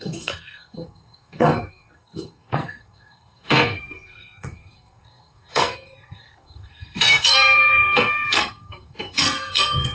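Steel tire spoons knocking against a motorcycle wheel rim as the tire bead is levered on by hand: sharp metallic clinks about every two seconds, then two louder ringing clangs near the end.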